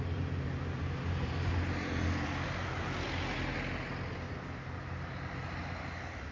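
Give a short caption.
Road traffic passing close by: several cars and a truck go past one after another, each bringing a swell of tyre and engine noise that rises and fades over a steady low engine hum.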